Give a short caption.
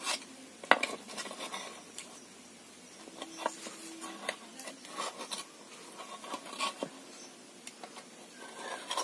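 Metal utensils and dishes clinking and scraping in irregular light knocks as cooked pitha are lifted out one by one.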